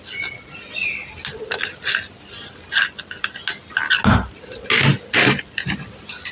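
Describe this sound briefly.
Irregular clicks, knocks and clatter of a circuit board and hand tools being handled on a workbench.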